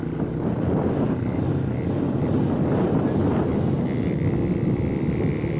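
Small motorcycle engine running steadily at road speed, with wind rushing over the microphone.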